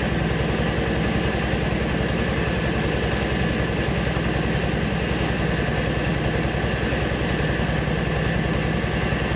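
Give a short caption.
Engine-driven mobile rice milling machine running steadily while milling paddy, a constant loud machine drone.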